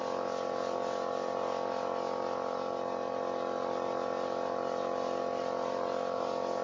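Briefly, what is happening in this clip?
Electric vacuum pump of a Virutex SVE670 vacuum clamp running with a steady hum, while sandpaper on a hand sanding block is rubbed in strokes over the edge of a wooden board.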